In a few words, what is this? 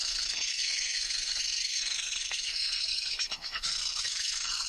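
scrubbing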